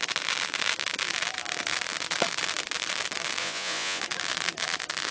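Ground firework burning, giving off a dense, steady crackle of tiny pops.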